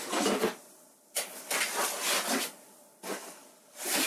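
Rustling as things are handled and taken out of a box, coming in several bursts of about a second each.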